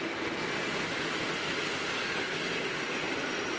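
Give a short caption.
EP08 electric locomotive pulling out with a whine that slowly rises in pitch as it gathers speed.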